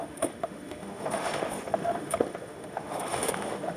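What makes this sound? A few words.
waves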